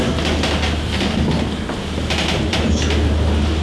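Handheld microphone being handled and passed to a new speaker: scattered clicks and knocks over a steady low hum from the sound system.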